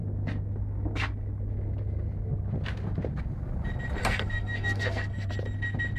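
Steady low electrical hum inside a stationary electric train, with a few light clicks. About four seconds in, a high-pitched repeated beeping starts: the door-closing warning.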